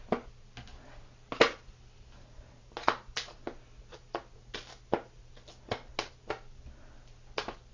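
A series of faint, irregular taps and clicks as slices of pressed tofu are set down one by one on a baking pan.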